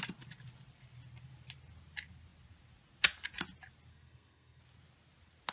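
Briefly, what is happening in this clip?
Snap-off utility knife blade slicing and shaving a bar of translucent soap.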